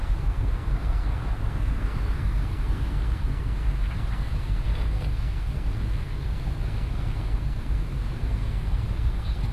海埔路229巷, Xiangshan Dist., Hsinchu City - On the coast
On the coast, Sound of the waves, Birds sound, Far fighters take off, Binaural recordings, Sony PCM D100+ Soundman OKM II